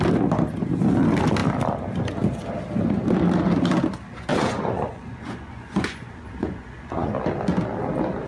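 Golf balls rolling and clattering against the plastic cup and ball-return trough of an indoor putting mat as a kitten paws at them. Two stretches of rolling rumble in the first half give way to a string of sharp clicks and knocks.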